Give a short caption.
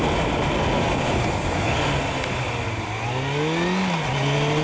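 Suzuki Bandit 600's inline-four engine running at a steady cruise under heavy wind and road rush.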